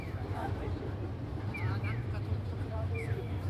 Soundscapes > Urban
passadeira IV
Recorded with an old Zoom H2N, crossing Ueno, in Tokyo.
cityscape, crossing, field-recording, japan, tokyo, ueno